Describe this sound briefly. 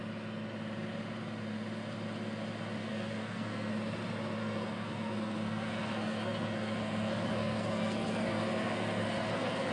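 New Holland T9.450 articulated four-wheel-drive tractor's 12.9-litre FPT diesel engine working under load as it pulls a Turbo-Till tillage tool. A steady drone grows steadily louder as the tractor approaches.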